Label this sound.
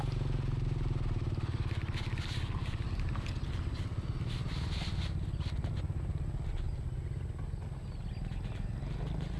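vehicle engine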